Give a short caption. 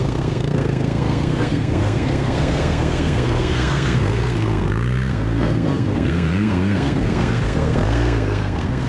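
Off-road racing dirt bike engines revving, the pitch rising and falling as the throttle is worked through a rock section.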